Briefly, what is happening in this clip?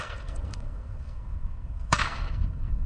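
12-bore over-and-under shotgun firing at clays.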